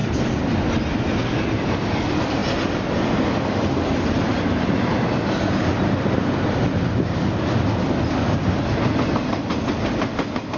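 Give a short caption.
Double-stack intermodal freight train's well cars rolling past close by: a steady rumble of steel wheels on the rails with a running clickety-clack of wheel clicks.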